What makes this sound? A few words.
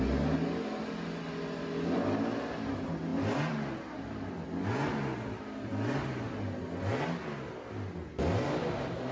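car engine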